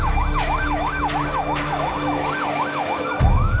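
Emergency-vehicle siren in a fast yelp, its pitch rising and falling about two and a half times a second, over a low rumble. It cuts off near the end as a voice begins.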